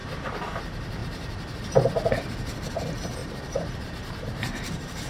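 Coloured pencil scratching faintly on sketchbook paper as fur is shaded in, with a brief soft thump about one and a half seconds in.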